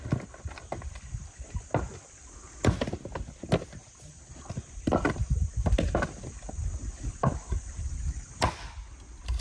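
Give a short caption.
Hands rubbing and squeezing a raw whole chicken coated in spices in a wooden tub: quick wet squelching and slapping.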